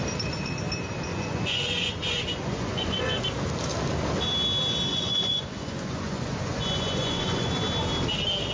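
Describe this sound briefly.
Congested road traffic: vehicle engines running in a steady rumble.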